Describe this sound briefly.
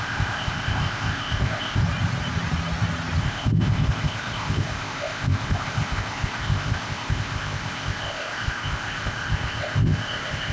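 Irregular low thumps and rumble on the microphone over a steady low hum, with no speech.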